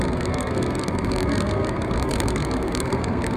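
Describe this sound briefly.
Steady engine and tyre noise of a car cruising at an even speed, heard from inside the cabin.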